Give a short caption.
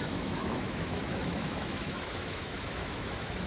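Steady splashing of small fountain jets in a pond.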